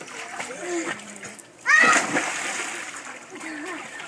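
A child jumps into an above-ground swimming pool, and the loud splash comes about two seconds in, together with a short high-pitched shriek. Water sloshing and children's voices carry on before and after it.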